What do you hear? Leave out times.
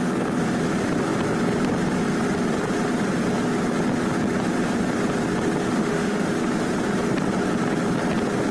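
Cessna 150's Continental O-200 four-cylinder engine and propeller droning steadily in flight, heard from inside the cockpit, with an even rush of noise over the engine's tone.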